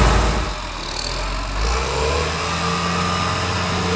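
Case IH MX245 tractor's diesel engine running. A loud low rumble falls away less than a second in, leaving a steady idle hum.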